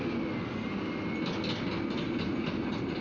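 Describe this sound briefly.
Automated side-loader recycling truck working the curb.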